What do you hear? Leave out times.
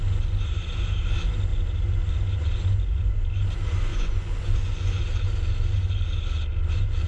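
Steady low rumble of a car driving along an open road, picked up by a camera mounted outside the car: engine, tyre and wind noise.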